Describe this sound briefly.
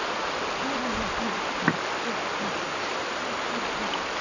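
Steady rush of a shallow river running over stones.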